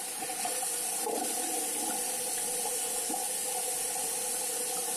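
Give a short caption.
Tap water running steadily into a bathroom sink, with a few louder splashes as a face is rinsed with water after a razor shave.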